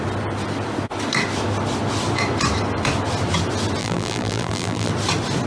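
Wooden rolling pin rolling paratha dough out on a wooden board: a steady rubbing, rolling sound with a few light knocks of the pin against the board.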